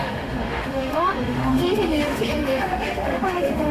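Chatter of several women's voices talking at once, none of it clear enough to pick out as words, over a steady low background hum.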